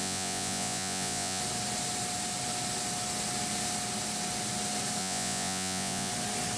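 TRUMPF TRUMATIC L3030 3000 W CO2 laser cutter running while it cuts sheet metal: a loud, steady hiss with a constant whine and a low hum underneath.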